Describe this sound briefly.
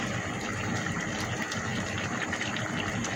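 Tomato-based shrimp sauce simmering and bubbling steadily in a pan, with a few sharp clicks of a spatula against the pan as it is stirred.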